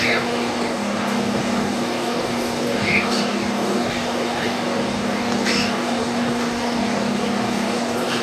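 Aviary parrots giving several short, high chirps a few seconds apart. Under them runs a steady low hum, with a lower tone that switches on and off about once a second.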